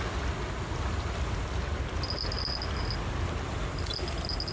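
An insect trilling in high-pitched pulsing bursts from about two seconds in, over a steady low rumble.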